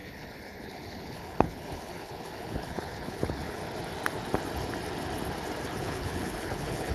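Yellow-foot chanterelles and sliced red onion sizzling in a frying pan on a Coleman propane camp stove, a steady hiss that grows a little louder. A few sharp metal clicks, the loudest about one and a half seconds in.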